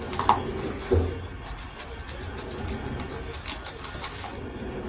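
Two Shiba Inus eating from their bowls: faint, scattered crunching and licking with small clicks, and a couple of louder clicks near the start.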